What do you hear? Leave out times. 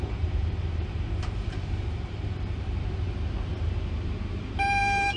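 Cab-interior running noise of a Class 90 electric locomotive: a loud, steady rumble.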